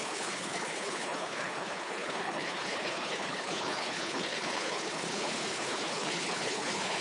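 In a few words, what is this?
ocean waves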